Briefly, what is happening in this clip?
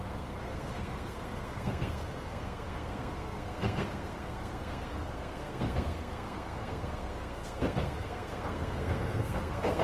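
Diesel railcar of the Hitachinaka Seaside Railway Minato Line running along the line, heard from inside the car.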